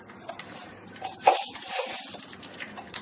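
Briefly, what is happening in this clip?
Mustard and fenugreek seeds frying in hot oil in a nonstick pan, spluttering and popping as the seeds burst.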